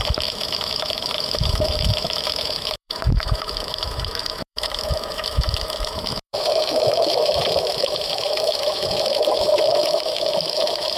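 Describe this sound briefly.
Muffled rushing and gurgling of water heard through a camera held underwater, with occasional low thumps.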